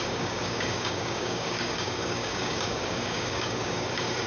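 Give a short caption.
Scotch-tension spinning wheel running as it is treadled, putting twist into the leader and fibre.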